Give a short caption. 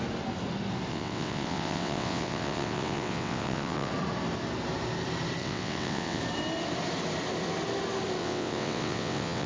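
A procession of large modern farm tractors, among them a Fendt and a JCB Fastrac, driving past one after another. Their diesel engines run and their big tyres hum on the road in a loud, steady rumble, with the pitch gliding as tractors go by.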